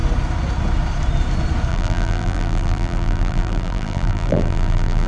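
Heavy truck's diesel engine running, a steady low rumble. A brief, sharper sound cuts in about four seconds in.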